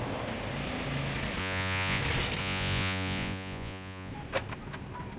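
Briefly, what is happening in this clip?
A motor vehicle passing by.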